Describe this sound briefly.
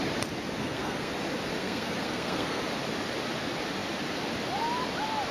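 Steady rushing wind on the microphone during outdoor kite flying.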